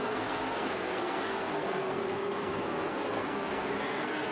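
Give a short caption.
Engines of several dirt-track race trucks running hard around the oval, a loud steady drone whose pitch rises and falls.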